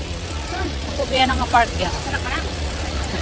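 Voices talking, with a steady low rumble underneath.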